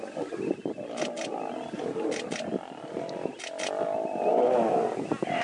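Male lions growling and snarling in a fight. The growls swell from about three and a half to five seconds in, and a few sharp clicks sound earlier.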